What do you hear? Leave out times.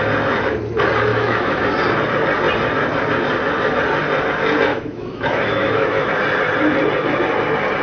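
Electric citrus juicer's motor running as lime halves are pressed onto its spinning reamer. It drops out briefly a few times as the pressure comes off between halves.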